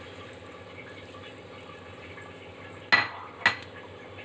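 Two sharp metallic clinks about half a second apart, a steel utensil knocking against a stainless steel cooking pot, over a steady faint hiss.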